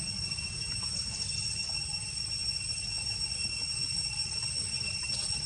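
Forest ambience: a steady, high-pitched insect drone holding several constant tones, with a low rumble underneath.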